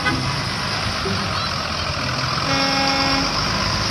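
A line of yellow school buses pulling away along a wet street, their engines running steadily. A short pitched tone sounds about three seconds in and lasts under a second.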